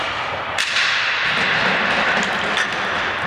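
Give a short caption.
Ball hockey play: several sharp, echoing cracks of sticks striking the ball and the ball hitting the boards.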